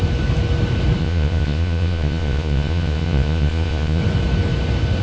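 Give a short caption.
Airliner cabin noise on the descent to landing: a steady, loud low rumble of engines and airflow with a constant high engine whine over it.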